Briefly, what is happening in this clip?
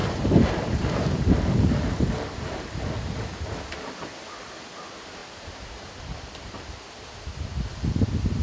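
Low rumble of wind buffeting the microphone while a pedal-powered velomobile rolls away on asphalt.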